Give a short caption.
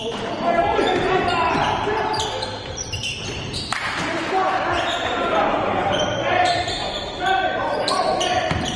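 A basketball bouncing on a gym floor during a game, with players' voices echoing in the large hall.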